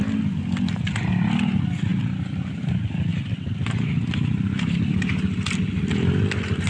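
Small motorcycle engine running at low speed along a bumpy dirt trail, its pitch wavering slightly, with scattered clicks and rattles from the rough ground.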